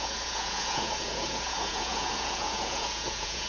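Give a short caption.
High-pressure drain jetter running steadily while its hose and nozzle are fed down a greasy restaurant drain, a continuous machine drone with water hiss.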